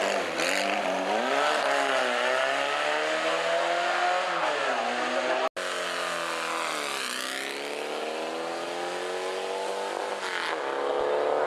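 Classic single-seater racing car engines under hard acceleration on a hill climb. The engine pitch climbs and drops back at gear changes. About five and a half seconds in, the sound cuts suddenly to another car, whose engine note falls and then rises steadily as it accelerates.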